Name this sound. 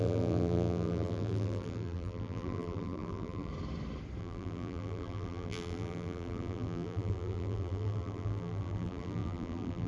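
fire truck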